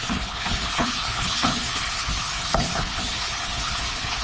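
Ground beef sizzling as it browns in a cast-iron skillet, stirred and broken up with a ground beef separator; the tool scrapes and knocks against the pan four times over the steady sizzle.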